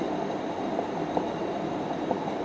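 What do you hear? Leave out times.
Ceiling fan running steadily: an even, unchanging rushing noise, mostly in the lower middle range, with a few faint steady tones above it.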